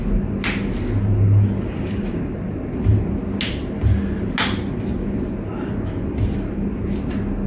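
Three sharp clicks as the toes and foot are manipulated during a chiropractic adjustment: joints popping under the practitioner's hands. The loudest pop comes about four seconds in.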